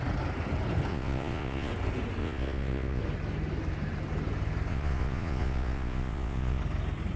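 Tractor-driven forage harvester cutting standing maize for silage: a steady low tractor-engine hum under a dense, continuous noise of the machine at work.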